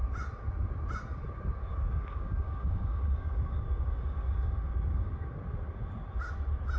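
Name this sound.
crow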